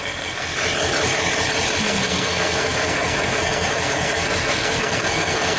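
A truck engine idling close by, a steady even low chug.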